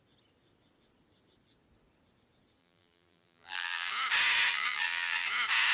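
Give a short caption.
Scarlet macaws squawking, harsh and raspy: a long run of rapid squawks.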